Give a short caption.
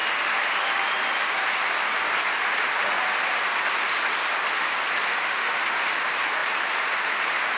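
A large audience applauding steadily.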